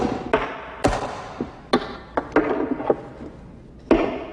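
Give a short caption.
Wooden chess pieces set down hard on the board, along with presses of the chess clock, in a fast run of sharp knocks, each ringing briefly.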